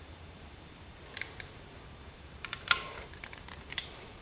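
A few faint, sharp clicks and snaps of a hand crimping tool and small metal bullet connector being worked onto a wire, the loudest a little past the middle.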